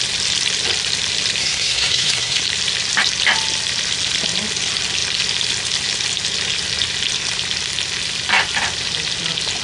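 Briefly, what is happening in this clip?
Onion-tomato masala sizzling in hot oil in a steel kadai, with a few sharp metallic clicks against the pan.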